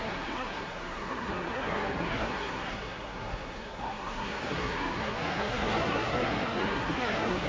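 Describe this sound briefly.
Sea waves breaking and washing over a stony shore.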